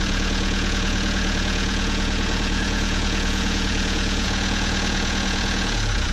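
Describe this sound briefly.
Forty-year-old inboard sailboat diesel idling steadily, drawing its cooling water from a bucket.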